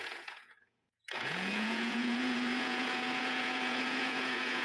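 Electric mixer grinder with a small steel jar, pulsed while blending egg and oil into mayonnaise. The motor winds down and stops within the first second, then after a short pause starts again, spinning up to a steady run.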